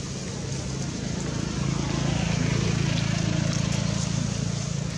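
A low engine hum, swelling to its loudest about halfway through and then easing off.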